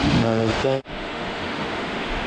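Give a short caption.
Steady wash of surf on a beach, with wind on the microphone.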